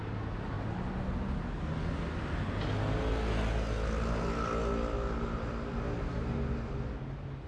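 Street traffic: a motor vehicle drives past, its engine growing louder to a peak midway and then fading away.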